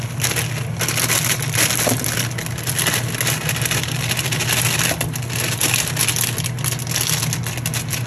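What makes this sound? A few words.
crunching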